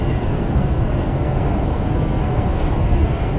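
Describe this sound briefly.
Tokyo Metro Marunouchi Line subway train running through a tunnel, heard from inside the front car: a steady rumble of wheels on rail.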